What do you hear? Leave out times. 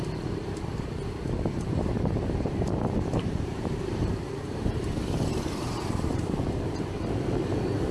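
Busy town street traffic: motorcycle and other vehicle engines passing, with scattered voices and a steady low rumble throughout.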